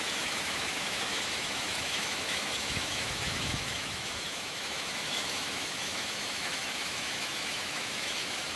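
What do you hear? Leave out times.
Heavy rain mixed with small hail falling on a lawn and garden foliage: a steady, dense hiss.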